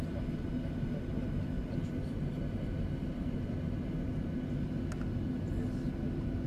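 Steady cabin drone of a Boeing 737-800 on the ground, its twin CFM56-7B engines at idle, heard inside the cabin from a window seat over the wing. The noise is an even, low rumble with a thin steady hum on top.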